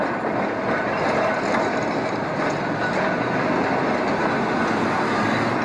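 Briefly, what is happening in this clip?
Streetcars running on street track: a steady rumble of wheels and motors.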